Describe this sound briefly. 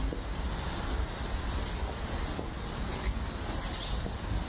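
Outdoor park ambience: indistinct voices of passers-by over a steady low rumble.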